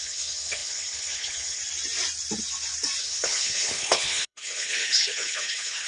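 Onions frying in an iron wok over a wood fire, a steady high sizzling hiss, with light clinks of steel pots and a spatula. The sound cuts out for a moment a bit past halfway.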